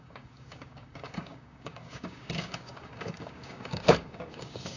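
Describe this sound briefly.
Light plastic clicks and knocks as the pieces of a toy camper playset are handled.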